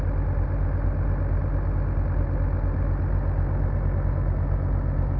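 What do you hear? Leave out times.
1967 Zetor tractor's diesel engine idling steadily.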